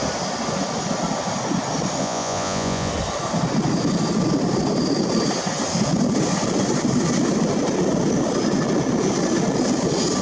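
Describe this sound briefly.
Container freight train passing close by, its long string of wagons rolling steadily along the track, with a faint high tone coming and going now and then.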